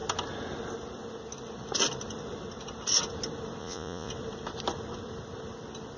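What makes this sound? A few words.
aerosol spray can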